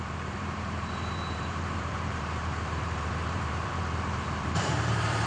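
Food truck's engine running and road noise, heard from inside the cab while driving, as a steady low hum that grows slightly louder. The tone shifts about four and a half seconds in.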